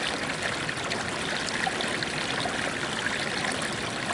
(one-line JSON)
{"title": "Rte de Lovettaz, Saint-Jean-d'Arvey, France - La Doriaz", "date": "2014-03-14 16:00:00", "description": "A l'écoute de ce petit torrent de montagne qu'est la Doriaz .", "latitude": "45.60", "longitude": "5.98", "altitude": "589", "timezone": "Europe/Paris"}